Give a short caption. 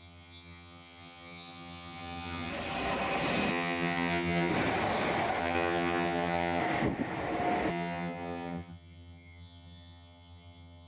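Two express electric trains pass at speed, each swelling from a distant rumble to a loud rush of wheels on rail with a clickety-clack.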